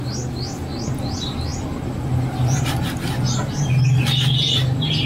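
Small birds chirping: a run of quick, high, rising chirps, then more chirping and chatter from about two and a half seconds in, over a steady low hum. A few sharp taps of a knife on a plastic cutting board near the middle.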